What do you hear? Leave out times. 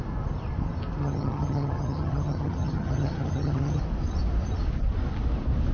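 City street ambience: a steady low traffic rumble.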